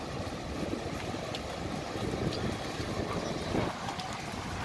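Surf breaking on a sandy beach, with wind buffeting the microphone in a steady, uneven rush.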